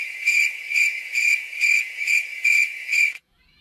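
Cricket chirping: a steady high trill pulsing about twice a second, which cuts in and cuts off abruptly a little past three seconds in.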